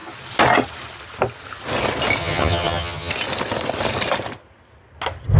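A few sharp knocks of a raw bone-in steak handled on a wooden cutting board, then a steady rustling clatter of lump charcoal in a grill. After a short pause comes a click and a low whoosh as the fire flares up.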